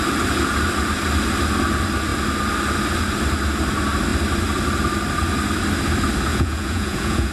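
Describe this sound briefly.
T-33 jet trainer's turbojet engine running at high power, heard from inside the cockpit during the takeoff roll.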